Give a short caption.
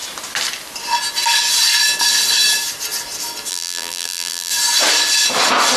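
A cast iron skillet handled and rubbed with powder: dry brushing and scuffing strokes of a hand over the pan.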